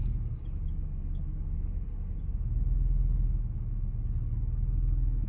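Car engine running with a steady low rumble, heard from inside the cabin as the car is slowly reversed into a parking space.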